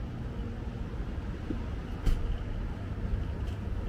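Street traffic ambience: a steady low rumble of road traffic, with one sharp click a little past halfway.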